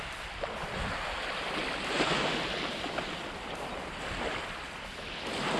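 Small waves washing onto a sandy shore, swelling louder twice, with wind buffeting the microphone.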